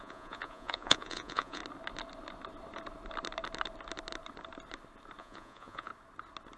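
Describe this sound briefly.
Bicycle riding over a dirt path, heard through a helmet-mounted action camera: steady rolling and wind noise with many irregular clicks and rattles.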